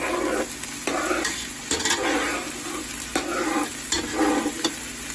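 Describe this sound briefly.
A metal slotted spatula stirs and scrapes onions and habanero pepper around a frying pan of sizzling oil, with sharp clicks as it knocks against the pan.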